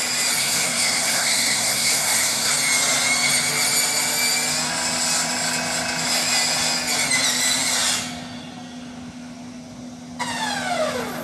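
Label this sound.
rescue saw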